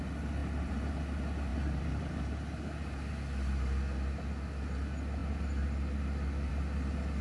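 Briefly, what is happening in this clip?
Diesel engine of a small crawler bulldozer running steadily under load as it pushes and grades soil, with a deep, even hum.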